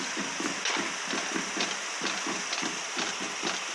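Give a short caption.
Marching band drumline playing a marching cadence: a steady run of drum beats with sharp stick clicks. A car engine runs faintly underneath.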